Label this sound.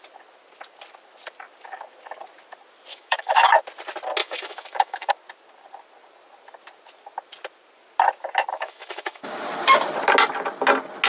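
power drill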